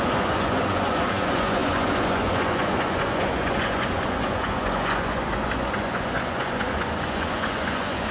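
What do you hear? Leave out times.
Electric trams and street traffic on wet city streets: a steady rumbling hiss with a few steady whining tones.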